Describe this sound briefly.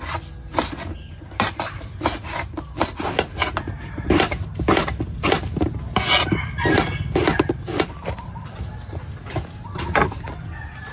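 Knife slicing eggplant on a wooden cutting board.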